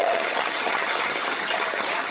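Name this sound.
applause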